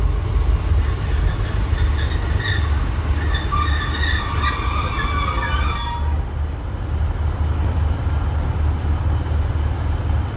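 Class 150 Sprinter diesel multiple unit braking into the platform, its brakes squealing in several high tones from about a second in, stopping with a short sharp click about halfway through. A low rumble runs underneath.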